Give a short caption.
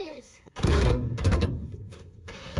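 Cordless drill running in three short bursts, driving in the bolts that hold a Hurst floor shifter to the truck's cab floor.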